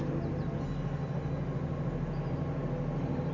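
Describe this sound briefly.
Colas Rail Class 70 diesel locomotive's V16 engine running steadily with a low, pulsing drone as it hauls a loaded train of bitumen tank wagons.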